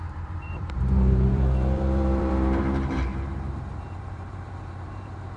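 Liebherr crane's diesel engine speeding up from idle about half a second in, holding a steady higher speed for about two seconds, then easing back down. The engine is taking load from the hydraulics as the counterweight is lowered. Faint short beeps sound about once a second.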